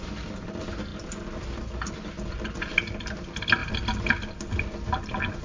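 Water dripping into a stainless steel sink, with small scattered clicks from the wet pliers' joint being worked open and shut, over a low steady hum. The joint has been freed of rust by a day-long soak in white vinegar.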